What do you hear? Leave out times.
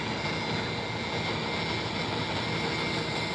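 Crawler dozers' diesel engines running steadily as they push and spread gravel base, with an excavator working nearby.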